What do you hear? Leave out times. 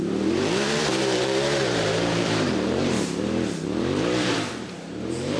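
UTV race buggy engine revved hard in repeated bursts over rough dirt terrain.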